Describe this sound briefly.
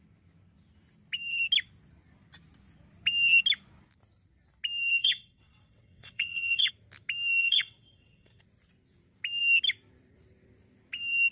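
Ashy tailorbird calling over and over.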